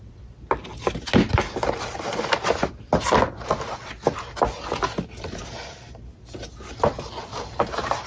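Cardboard paper-doll boxes being handled and set down on a tabletop: rustling and scraping with a string of sharp knocks and taps, the loudest about a second in.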